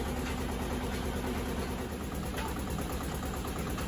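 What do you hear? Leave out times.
Oil expeller press running steadily, its motor and screw giving a continuous mechanical hum while it squeezes oilseed and pushes out pressed cake.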